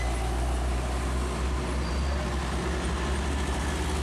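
Heavy diesel truck engine running steadily under load as a tandem-axle box truck pulls through a tight bend, with other traffic behind it. The rumble breaks off sharply near the end.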